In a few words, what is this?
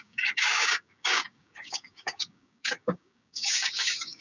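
paper tearing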